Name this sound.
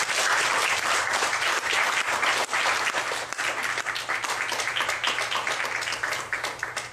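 applause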